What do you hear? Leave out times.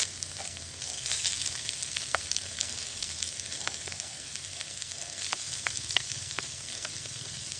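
Fish pieces and curry paste sizzling in a nonstick wok while being stirred with a wooden spatula, with frequent light clicks of the spatula against the pan.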